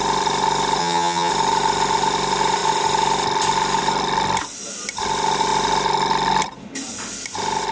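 Hand-held food spray gun buzzing steadily as it sprays a green coating onto the dessert. It cuts out about four seconds in, runs again for about a second and a half, stops, and starts once more near the end.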